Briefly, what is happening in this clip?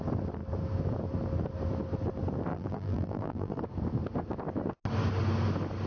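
Wind buffeting the microphone on the open deck of the high-speed catamaran ferry Ocean Arrow, over the rush of its wake and a steady engine drone.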